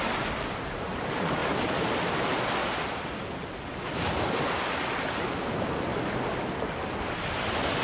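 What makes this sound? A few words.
sea waves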